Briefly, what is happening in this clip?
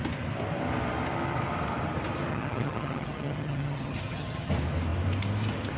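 Steady roadside traffic rumble, with a few light metal clinks from a wire noodle strainer against a stainless steel pot.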